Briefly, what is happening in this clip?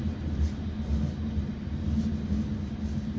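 ABB UBp electric train on the narrow-gauge Roslagsbanan running along the line: a steady, continuous low rumble.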